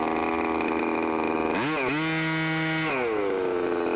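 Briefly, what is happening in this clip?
26cc two-stroke gasoline engine of a 1/5-scale Redcat MT RC monster truck, revved up again and again in throttle bursts and dropping back to a lower steady run between them.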